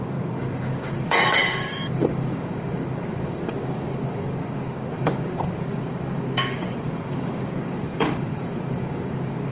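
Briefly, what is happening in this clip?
Kitchen work sounds over a steady low rumble: scattered clinks and knocks of metal utensils, bowls and trays.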